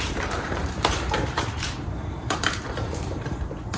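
A scattered series of light, sharp clicks and taps as a spoon and bowl are handled on a kitchen counter, over a low steady background hiss.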